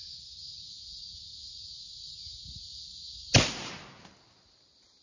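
A single shot from a Mossberg Patriot bolt-action rifle firing a full metal jacket round about three and a half seconds in, loud and sharp, with an echo dying away over about half a second. Before it there is a steady high insect buzz.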